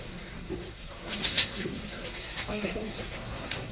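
Indistinct murmur of people talking quietly in a room, with a brief cluster of clicks about one and a half seconds in.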